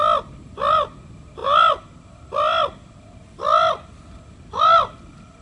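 A large bird calling loudly and repeatedly, six short, arched, harsh calls about a second apart, all alike.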